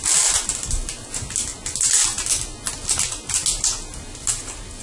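Foil wrapper of a 2013-14 SPx hockey card pack crinkling and tearing as it is ripped open, a run of sharp crackles that stop near the end.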